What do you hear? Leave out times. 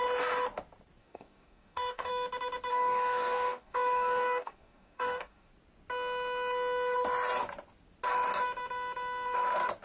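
The electric motor and geared drivetrain of an MN168 RC crawler whining in about seven short bursts of gentle throttle as it crawls over a stack of tyres. It makes a steady high-pitched tone that starts and stops with each throttle blip, the sound of low-rate, low-speed throttle modulation.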